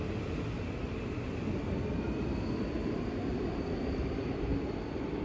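Hanshin 5700 series electric commuter train pulling out of the station and away over the rails: a steady rumble of wheels and running gear, with a faint whine that rises slowly as it gathers speed.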